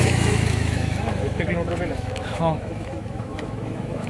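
A motor vehicle's engine running with a steady low hum that surges at the start and gradually fades away, as of a vehicle passing close by and moving off.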